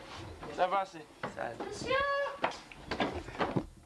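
People's voices in short calls and snatches of talk, with a few sharp knocks or clicks in between.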